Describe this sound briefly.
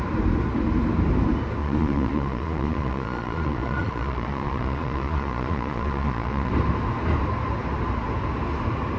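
Electric commuter train running.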